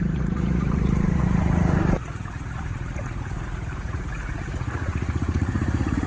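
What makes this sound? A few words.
engine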